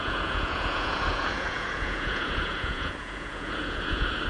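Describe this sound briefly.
Superpedestrian e-scooter ride: steady wind rush on the microphone over low road rumble.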